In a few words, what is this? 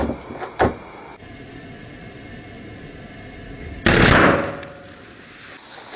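pencil explosion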